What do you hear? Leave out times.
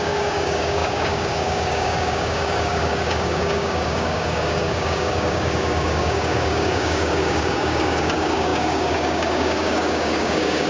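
Bobcat 773 skid-steer loader's diesel engine running steadily under load with a steady whine.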